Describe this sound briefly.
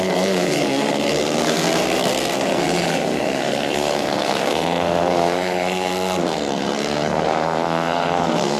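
Several 150 cc dirt-track kart engines racing together, their pitch rising and falling as the karts accelerate and lift off through the corners.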